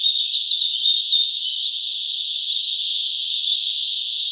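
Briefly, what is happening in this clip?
A steady chorus of chirping insects.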